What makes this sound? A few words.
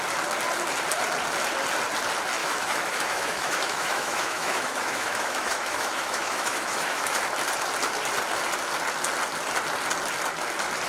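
applause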